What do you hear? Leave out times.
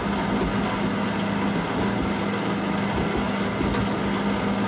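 Stand mixer's motor running steadily on its slowest speed, mixing cake batter in a metal bowl, with a constant low hum.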